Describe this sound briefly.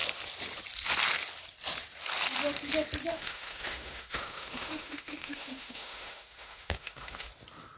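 Footsteps crunching over dry leaves and loose stones on a steep dirt path.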